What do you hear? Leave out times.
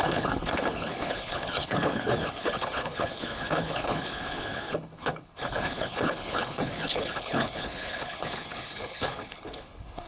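Scale RC rock crawler (Axial SCX10 with a Cherokee body) climbing a boulder pile: irregular knocks, clicks and scrapes of its tyres and chassis on the rocks over the whirr of its small electric drivetrain.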